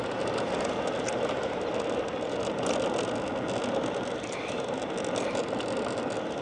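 Steady road and engine noise of a car driving along at moderate speed.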